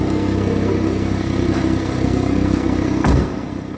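A car engine idling with a steady hum, then a Smart Fortwo door shut with one loud thud about three seconds in, after which the hum sounds quieter.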